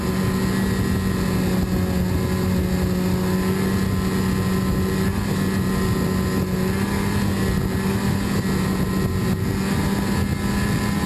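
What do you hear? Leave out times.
Snowmobile engine running steadily at trail speed, heard from on the machine itself.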